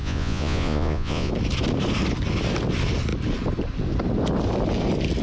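Wind blowing hard across the microphone in a snowstorm, a steady low rumble, with several short strokes of a long-handled snow brush and ice scraper scraping at snow and ice frozen onto a car's windshield.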